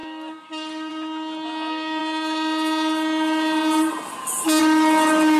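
Air horn of an approaching WAP-4 electric locomotive, sounded in long steady blasts with a brief break near the start and another around four seconds in. It grows louder as the train closes in.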